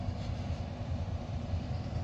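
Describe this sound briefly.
CSX diesel-hauled freight train passing on the bridge.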